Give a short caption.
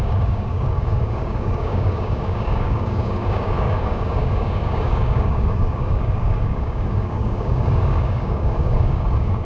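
Steady wind rumble on the handlebar-mounted microphone, with the hum of a fat-tyre bicycle's knobby tyres rolling on asphalt.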